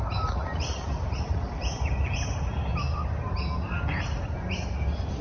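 Birds chirping: a run of short, high chirps about two a second that stops shortly before the end, over a faint, steady, low background rumble.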